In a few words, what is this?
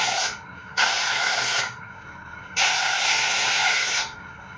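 airbrush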